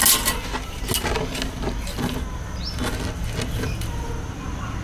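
Handling of a steel tape measure and a power cord: a quick run of sharp clicks and rattles at the start, then a few lighter clicks, over a steady low background rumble.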